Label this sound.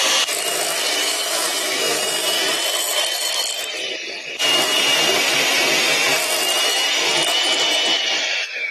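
hand mixer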